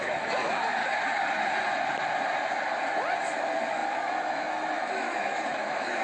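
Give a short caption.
Arena crowd noise from a wrestling broadcast, a steady din of many voices with no pauses, heard through a TV speaker.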